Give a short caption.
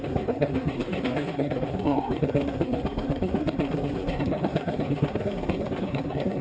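Case 110 hp steam traction engine working hard on a brake, its exhaust beating rapidly.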